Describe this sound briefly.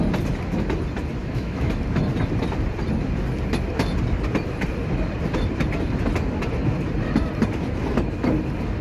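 Puffing Billy narrow-gauge train running along the track, heard from an open-sided carriage: a steady rumble of wheels on rail with many sharp clicks and clacks throughout.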